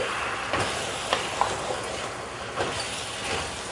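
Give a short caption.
Metal utensils clinking and knocking against cooking pots.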